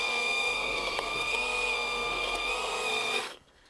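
EGO Power+ HT6500E cordless hedge trimmer running at a steady whine while its blades cut into thicker spruce branches, with a couple of clicks and a brief dip in pitch about a second in as a branch is cut. The motor cuts off abruptly shortly before the end.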